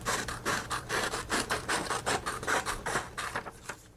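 Scissors cutting through paper: a quick run of snips, several a second, fading away near the end.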